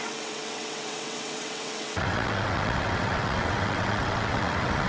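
DD16 diesel locomotive's engine running as it rolls slowly in; a fainter steady hum at first gives way suddenly, about two seconds in, to a louder, steady low engine drone.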